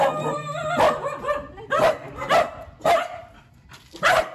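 A dog barking repeatedly, about six short, loud barks spread unevenly over a few seconds.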